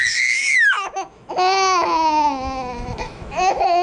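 Baby squealing in high-pitched, crying-like calls: a short shriek that rises and falls in the first second, a longer call sliding down in pitch, and another brief call near the end.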